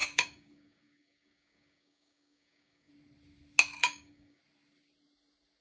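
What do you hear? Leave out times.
Metal teaspoon clinking against the bowl as it scoops chocolate glaze.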